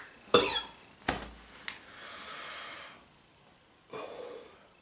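A man coughing a couple of times, then a steady hissing breath through the mouth for about a second, and a short groan near the end. It is his reaction to the burn of concentrated capsaicin extract in his mouth and throat.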